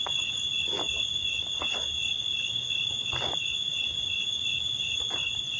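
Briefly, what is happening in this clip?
Crickets chirping.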